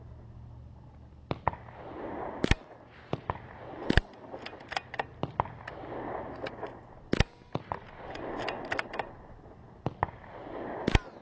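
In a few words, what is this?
rifle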